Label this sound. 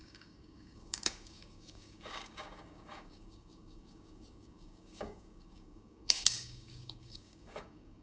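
egg cracking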